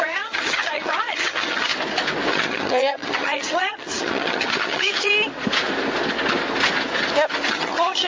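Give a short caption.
Rally car heard from inside the cabin at speed on a gravel road: the engine revs rise and fall again and again through gear changes, with stones and gravel clattering against the underbody.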